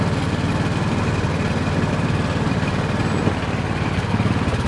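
Small engine of an amusement-park antique ride car running steadily as the car is driven, a rapid, even putter heard from the seat.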